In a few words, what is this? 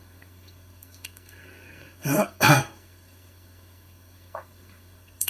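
throat clearing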